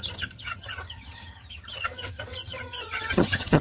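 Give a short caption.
Chickens clucking and calling while they peck at feed, with wing flapping and many short pecking clicks.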